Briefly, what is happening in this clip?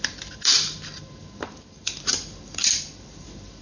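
Plastic snap-fit case of a 2.5-inch SATA SSD clicking and cracking as it is pried open along its seam.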